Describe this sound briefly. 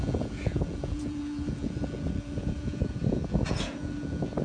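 Flatbed tow truck's winch hauling a car up the bed by a chain.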